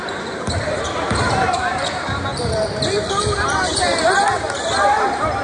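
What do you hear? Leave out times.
Basketball sneakers squeaking on a hardwood court in many short chirps, with a basketball being dribbled in low thuds and crowd voices underneath.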